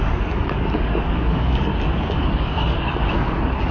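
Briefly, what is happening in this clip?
City street ambience picked up by a phone's microphone.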